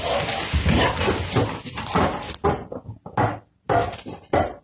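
A young Hungarian vizsla playing with a ball on carpet. First comes continuous scuffling as it pushes the ball along, then about five short knocks as it noses and mouths the ball.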